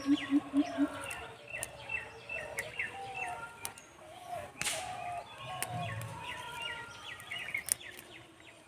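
Small birds chirping repeatedly outdoors, with a quick run of about five low, evenly spaced hooting notes in the first second that stops abruptly, and a single sharp knock about five seconds in.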